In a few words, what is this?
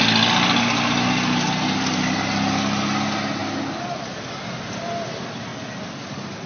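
vehicle engine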